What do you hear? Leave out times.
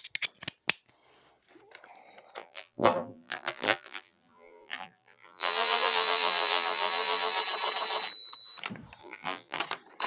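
Cordless DeWalt impact driver spinning gearbox cover bolts in with a Torx socket.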